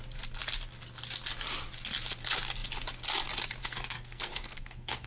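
A trading card pack wrapper being torn open and crinkled by hand, in a string of irregular crinkling rustles.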